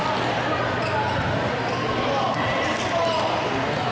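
Game noise of an indoor futsal match in a reverberant sports hall: players' and spectators' voices calling, with the futsal ball being kicked and bouncing on the wooden court floor.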